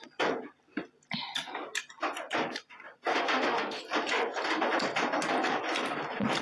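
Close-up eating sounds: wet chewing, lip-smacking and fingers handling food, sparse at first and nearly continuous from about three seconds in, when a large piece of beef is bitten into and chewed.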